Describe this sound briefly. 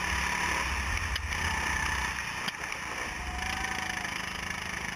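Go-kart engine running hard, heard from the kart's own seat, its pitch rising and falling with the throttle through the corners.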